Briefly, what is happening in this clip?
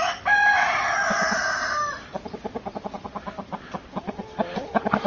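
Shamo chickens clucking in long rapid runs.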